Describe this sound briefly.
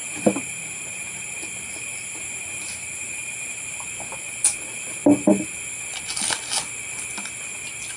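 Crickets chirring in a steady high drone, with a few sharp table-top knocks over it.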